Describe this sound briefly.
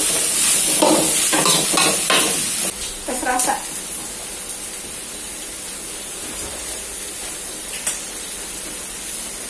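Chopped young papaya stir-frying in a pan: a steady sizzle with a spatula knocking and scraping against the pan.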